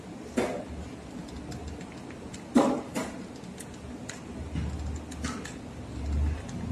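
A few sharp clicks and taps of craft tools being handled on a plastic table mat, a hot glue gun among them, the loudest about two and a half seconds in. A low hum comes in about halfway through.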